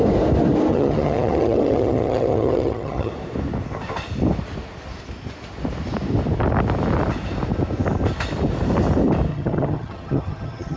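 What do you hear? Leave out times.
E233-series electric multiple unit pulling out of a station platform: its traction motor whine rises as it gathers speed and the wheel and car noise swells as the cars run past. Later the sound drops and gives way to sharp rail clacks, as a train comes over points.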